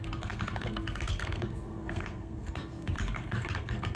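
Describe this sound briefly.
Fast continuous typing on a Keydous NJ68 mechanical keyboard with foam-dampened case, lubed Kailh Box Red linear switches and Akko Chicago PBT double-shot keycaps, the keystrokes running together with short pauses now and then.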